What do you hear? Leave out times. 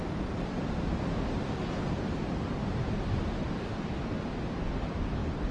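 Wind buffeting the camera's microphone: a steady, uneven low rushing noise.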